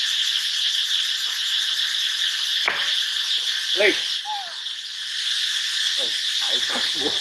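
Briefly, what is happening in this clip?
Steady high insect drone in forest.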